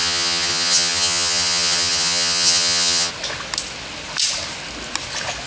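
Wood and charcoal fire crackling under a steady hiss, with a few sharp pops and one loud snap a little over four seconds in.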